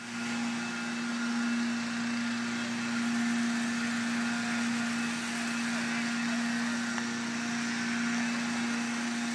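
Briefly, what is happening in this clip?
A steady mechanical hum at one constant pitch, like an engine running at a fixed speed.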